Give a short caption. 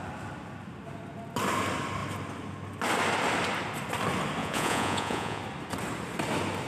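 Badminton rally.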